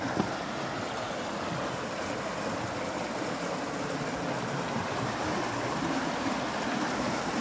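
River water rushing over rapids through a narrow basalt rock gorge, a steady noise that grows a little louder toward the end.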